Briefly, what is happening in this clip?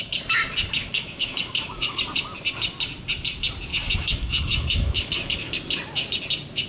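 A continuous, high, fast-pulsing chorus of calling animals, with scattered short bird calls over it and occasional low rumbles beneath.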